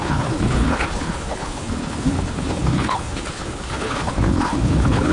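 A group of wild boars grunting repeatedly at a feeding spot, with a few short, higher squealing calls among the grunts.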